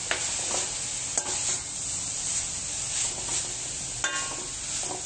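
A perforated metal spatula stirring and scraping shredded cabbage and mixed vegetables around a hot pan, with short scrapes and knocks of metal on the pan over a steady oil sizzle. The vegetables are being stir-fried.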